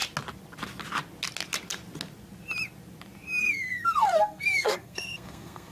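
Marker on a glass lightboard: a run of short clicks and taps, then squeaks in four short squeals, several sliding down in pitch, as a box is drawn around the written answer.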